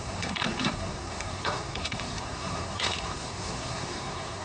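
Fishing tackle being handled: a handful of light clicks and knocks, the sharpest about two and a half seconds in, over a steady hiss.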